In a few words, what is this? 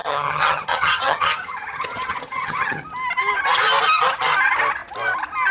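goose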